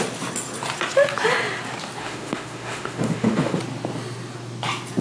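Dogs play-wrestling on a couch: faint scuffling with a few short, quiet dog vocalizations, and one sharp click about two and a half seconds in.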